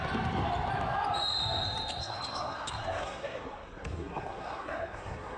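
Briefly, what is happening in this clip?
Basketball game sound in a large hall: a ball bouncing on the hardwood court and players' and crowd voices.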